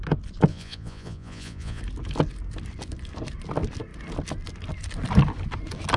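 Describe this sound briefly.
Screwdriver doing up a screw on a plastic air filter housing: irregular light clicks and ticks from the tool and the plastic.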